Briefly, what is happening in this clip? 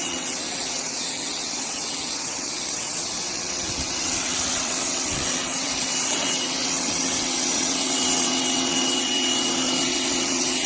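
Pressure washer running steadily.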